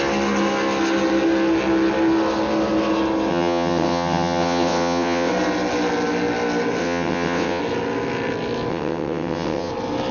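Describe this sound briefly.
Supercharged 6-litre race boat engines running hard at racing speed, several engine notes heard at once and drifting slowly in pitch as the boats run the course.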